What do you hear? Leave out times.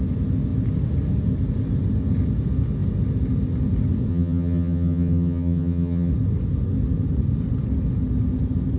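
Steady cabin noise inside an Embraer E170 descending on approach: the low drone of its twin under-wing turbofans and the rush of air over the airframe, with a steady hum running through it.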